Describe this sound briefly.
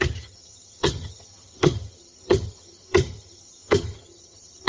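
Wood being chopped.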